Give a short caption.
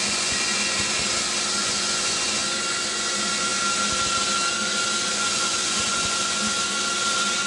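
Band saw running and cutting through a thick wooden block: a steady, loud whir with a high whine, dipping briefly a few times as the block is fed along the curve.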